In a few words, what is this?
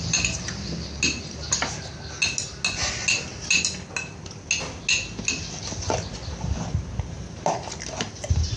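spoon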